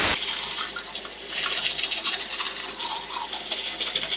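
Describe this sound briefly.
A short burst of loud hiss opens the sound.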